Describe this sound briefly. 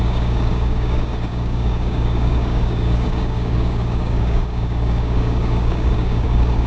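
BMW R1200RT's flat-twin boxer engine droning steadily at cruising speed, under a constant rush of wind and road noise.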